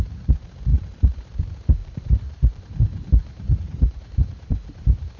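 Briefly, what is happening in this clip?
A person's heartbeat, a recorded heart sound: a regular run of low, dull thumps at an even pace.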